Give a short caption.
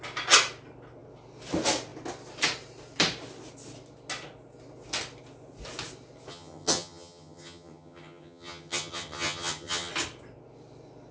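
Chicken plucker parts being handled and fitted during assembly by hand.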